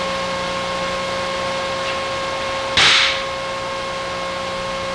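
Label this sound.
crack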